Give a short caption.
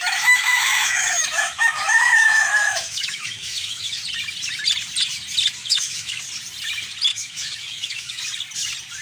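A budgerigar flock chattering and warbling non-stop.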